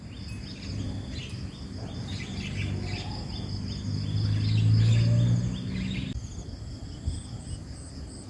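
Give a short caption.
Rural garden ambience.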